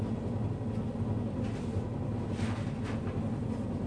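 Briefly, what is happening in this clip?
Steady low hum with a few faint, light clicks and taps scattered through, as of small parts being handled on the blower case.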